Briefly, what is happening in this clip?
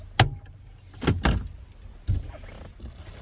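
A breaker bar and socket on the 19 mm steering-wheel bolt of a Nissan 350Z. It makes scattered light metallic clicks and knocks.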